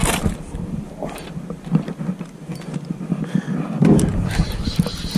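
Handling noise in a small fishing boat: scattered knocks and rustling, with one louder bump just after the start and a heavier one about three and a half seconds in.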